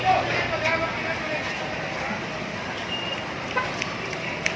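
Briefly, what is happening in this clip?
Busy street ambience: people talking over steady traffic noise.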